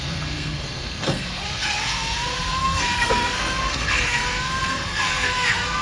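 A motor's whine that starts after a click about a second in, rises briefly in pitch, then holds steady with small wobbles.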